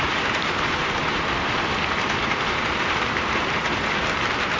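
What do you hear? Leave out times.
Steady rain falling, with the patter of single drops heard now and then.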